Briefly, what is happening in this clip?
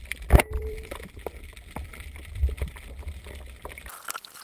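Muffled underwater sound through a GoPro camera's waterproof housing.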